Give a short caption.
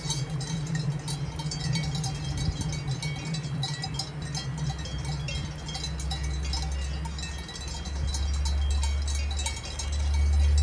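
Cowbells ringing and clanking.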